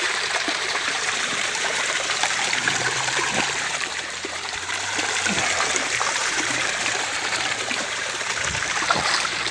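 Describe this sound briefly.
Water trickling and splashing steadily into a garden fish pond.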